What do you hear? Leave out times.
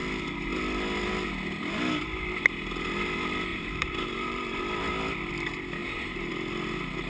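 Dirt bike engine running under riding load, its revs rising and falling with the throttle, with a few sharp knocks scattered through.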